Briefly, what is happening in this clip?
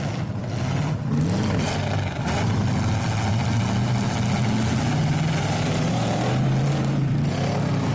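Several demolition derby pickup trucks' engines revving hard and dropping back, over and over, against a loud steady din.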